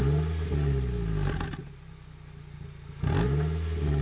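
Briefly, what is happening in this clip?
Nissan Note Nismo S's 1.6-litre four-cylinder engine heard at the tailpipe of its Nismo titanium muffler, idling and revved in a series of quick throttle blips.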